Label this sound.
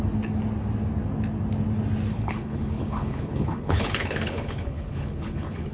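hum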